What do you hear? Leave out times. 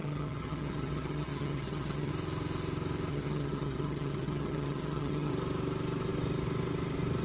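Motorcycle engine running steadily.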